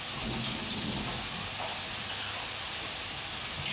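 Pancetta lardons sizzling steadily in a frying pan, with a few light clinks of kitchenware.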